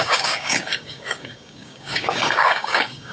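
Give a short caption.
Hands handling a cardboard product box and a plastic USB cord.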